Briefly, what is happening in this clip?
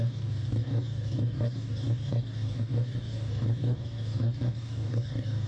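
Truck diesel engine running steadily at one constant speed, heard close to its side-exit exhaust pipe, without revving up or down.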